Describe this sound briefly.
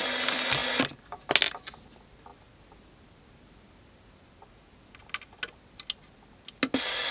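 Amplified white noise from a noise generator, played through a germanium-transistor amplifier stage and its loudspeaker as a steady hiss.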